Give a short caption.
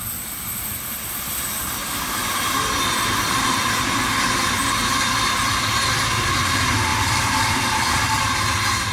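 Double-deck electric passenger train passing, its wheels and running gear building to a loud rumble with some wheel squeal.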